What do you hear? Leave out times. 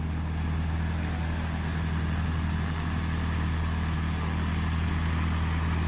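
Kitfox light aircraft's engine and propeller running at a steady, even pitch.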